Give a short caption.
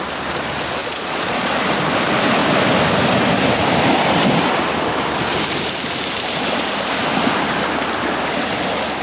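Waves washing in, with wind.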